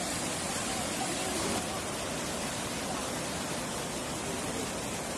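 Floodwater rushing over a low overflowing dam in a steady, even roar of white water.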